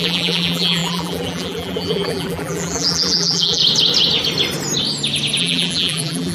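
Bird calls at a northern flicker nest hole: several bursts of rapid, high, chattering trills over a steady low background rumble. The sound cuts off near the end, leaving faint high chirps.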